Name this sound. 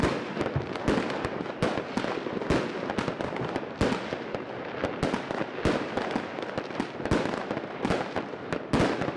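fireworks cake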